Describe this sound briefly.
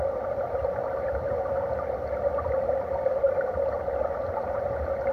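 Steady, dull rushing of stream water heard through a camera submerged in the current, with a low rumble underneath.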